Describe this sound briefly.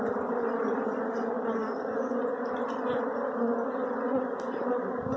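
A dense colony of honey bees buzzing, a loud steady hum of many wings.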